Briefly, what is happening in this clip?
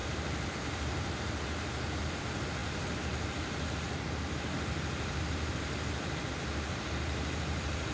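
Steady low drone of a diesel train's engines idling while the train stands at the platform, with a constant hum and no change in pace.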